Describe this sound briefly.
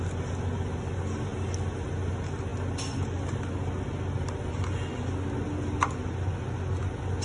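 Heavy truck's diesel engine idling steadily, a low even hum, with a few faint sharp clicks spread through it.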